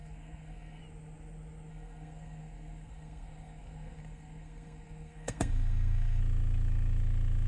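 A steady low hum, then about five and a half seconds in a click and a sudden blast of a 28 Hz test tone from the SPL subwoofer system, very loud and distorted, held to the end.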